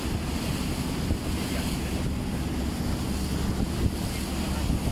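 Wind rumbling on the microphone over the steady wash of choppy sea water, heard from a boat on open water.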